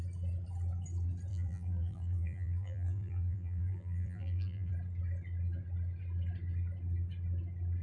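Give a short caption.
Riverboat engine running steadily: a loud, low, evenly pulsing drone.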